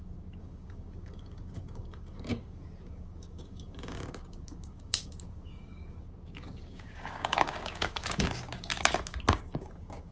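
Ziploc plastic bag crinkling and water sloshing as hands press the bag down in a pot of water to squeeze the air out, the water-displacement way of vacuum-sealing it. About seven and a half seconds in, a louder run of crinkling, clicks and splashes as the bag is handled and lifted out dripping.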